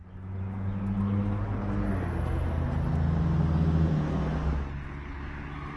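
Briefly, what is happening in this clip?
Motor vehicles passing on a road.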